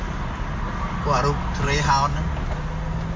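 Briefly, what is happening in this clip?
Steady low rumble of a car's engine and road noise heard from inside the cabin in slow-moving traffic.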